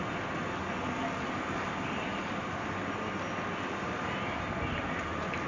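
Quadcopter drone hovering overhead: a steady propeller buzz with a faint, even high whine.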